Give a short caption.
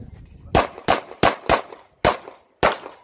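A shot timer gives one short beep.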